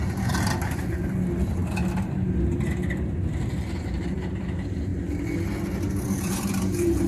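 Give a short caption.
Norfolk Southern freight train passing, its boxcars and lumber-laden centerbeam flatcars rolling by: a steady rumble of steel wheels on rail, with a few faint, brief squeals.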